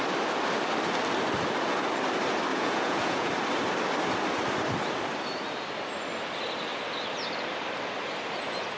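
The raging River Avon rushing through its gorge: a steady roar of fast water, growing quieter from about halfway on.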